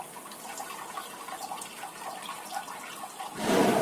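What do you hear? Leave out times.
Macerating toilet (sanibroyeur) flushing: a sharp click.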